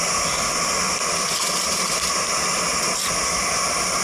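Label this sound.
camping stove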